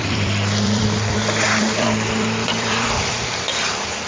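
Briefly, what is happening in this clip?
Beef and vegetable stir-fry in oyster sauce and gravy sizzling in a wok over a gas wok burner, with a metal spatula stirring and clicking sharply against the wok a few times.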